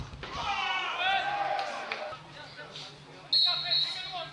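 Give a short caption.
A dull thump.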